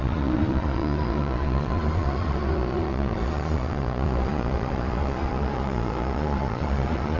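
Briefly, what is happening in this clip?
MTR Kwun Tong line M-train (car B460) heard from inside the car as it pulls away, over a steady rumble of wheels on track. Its traction motors give a strong whine.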